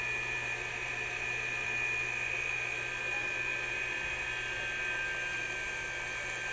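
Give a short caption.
A steady high-pitched electric whine over a low hum, like a small motor or fan.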